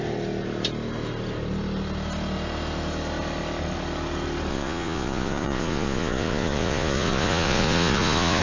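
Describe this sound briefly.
Case TV380 compact track loader's 90 hp diesel engine running steadily.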